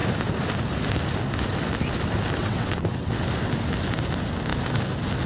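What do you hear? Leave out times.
A long row of match heads catching fire one after another, a continuous fizzing hiss of flaring matches dotted with many small sharp crackles.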